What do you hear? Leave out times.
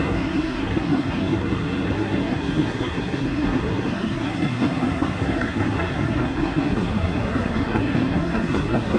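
CSX freight train rolling past with a steady rumble and squealing wheels.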